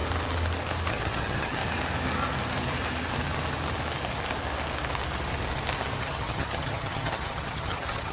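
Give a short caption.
Steady spring rain falling, an even hiss of drops on leaves and branches.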